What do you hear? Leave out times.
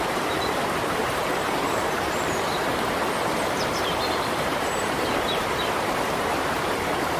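Steady rush of running water, with a few faint, short high chirps scattered through it.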